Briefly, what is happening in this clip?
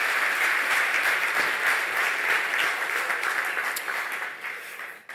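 Audience applauding steadily.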